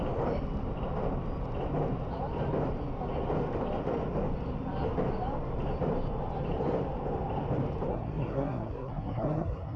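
Running noise heard inside the motor car of a 681 series limited express train at speed: a steady rumble of wheels on rail and running gear.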